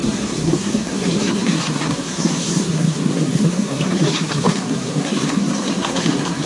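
Wind buffeting the microphone as a steady low rumble, with scattered faint clicks.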